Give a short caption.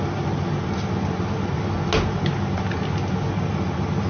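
A plastic cream cheese tub being opened and handled.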